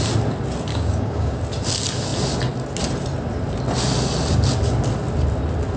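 Close-up eating sounds of pizza: chewing and wet mouth sounds, with a few short rustling bursts as slices are pulled apart on the paper liner of the pizza box.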